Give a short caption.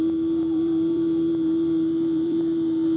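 Cabin sound of a Boeing 737-700 in its climb after takeoff: its CFM56 turbofan engines at climb power giving a steady drone with a strong, even hum running through it.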